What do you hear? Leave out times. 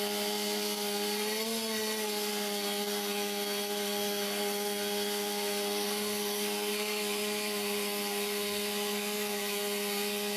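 Stihl 460 two-stroke chainsaw with a 25-inch bar held at steady full throttle, ripping lengthwise through a grand fir log in a chainsaw mill attachment. The engine pitch wavers briefly a few times under the load of the cut.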